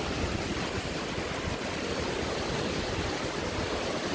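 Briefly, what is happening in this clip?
Floodwater rushing and churning in a river swollen by typhoon rain: a steady, deep, loud rush of water.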